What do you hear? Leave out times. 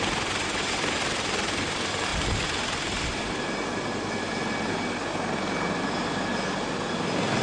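Heavy-lift helicopter's turbine engines and rotor running, with a steady high whine over the rotor and engine noise; the level shifts a few times.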